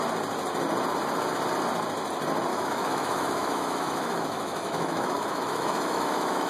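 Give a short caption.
Onan JC 12.5 kW generator's engine running steadily.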